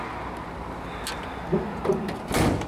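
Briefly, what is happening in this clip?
Shuffling.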